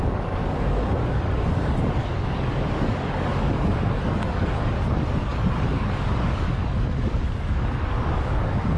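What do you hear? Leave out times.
Wind noise on the microphone of a rider's camera while cycling, over steady city traffic noise.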